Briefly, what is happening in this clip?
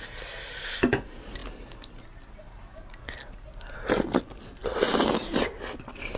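Close-miked eating of raw oysters: wet chewing and mouth sounds with scattered sharp clicks of oyster shells being handled.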